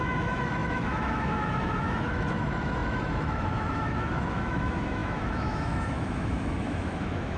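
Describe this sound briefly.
Paris fire brigade rescue ambulance's two-tone siren, stepping back and forth between two notes.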